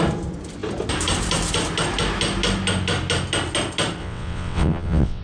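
Rapid, regular strokes of a small hand tool on a copper capillary tube, about five a second, pausing briefly near the start and stopping about three and a half seconds in, followed by a single knock.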